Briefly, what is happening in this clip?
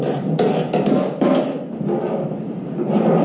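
A go-kart brake cable and its fittings being handled and pulled through the steel frame: a run of sharp clicks and light knocks over a low rustle.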